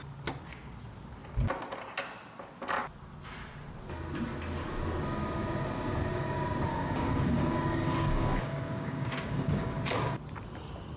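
Door latch and door clicks, then an elevator running with a steady hum and faint whine for about five seconds. Near the end come a couple of sharp clicks from a car door handle.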